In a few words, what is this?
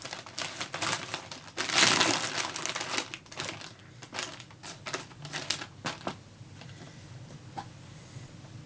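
food packaging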